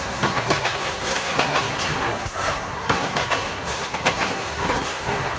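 Power sheet-metal shearing machine running, with a steady mechanical rattle and irregular metallic clanks as aluminium sheet is fed through and sheared.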